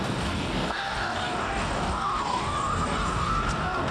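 Emergency vehicle siren wailing, its pitch sweeping and then slowly rising, over a steady wash of street noise.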